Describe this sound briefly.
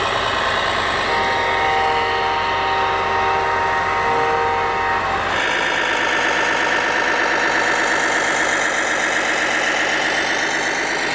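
RC model trucks and construction machines running, with a pitched motor sound rising and falling.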